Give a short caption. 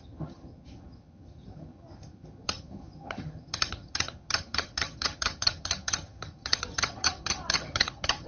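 Toy chick's small mechanism clicking.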